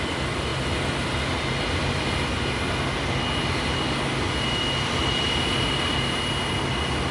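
Jet aircraft engines running steadily: an even rush of noise with a low hum and a thin high whine that grows stronger about three seconds in and then holds.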